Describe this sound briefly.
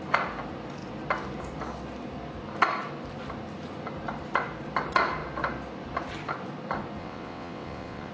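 A metal utensil clinking and scraping against a ceramic bowl and plate as grated cheese is scraped out and mixed into soft butter: about a dozen irregular light knocks and clicks.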